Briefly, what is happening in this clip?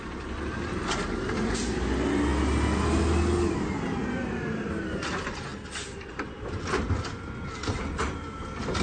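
Peterbilt 320 automated side-loader garbage truck's natural-gas engine running as its lift arm works a recycling cart.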